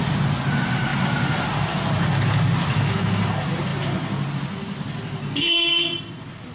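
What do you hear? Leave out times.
Short horn honks over a steady low background rumble.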